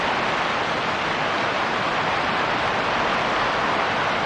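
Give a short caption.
Rain and wind making a steady, even hiss.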